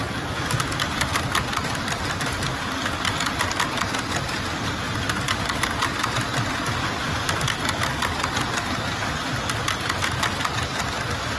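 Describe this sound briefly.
HO scale model tank cars rolling past on the track. Their metal wheels click in quick clusters over the rail joints above a steady running hum.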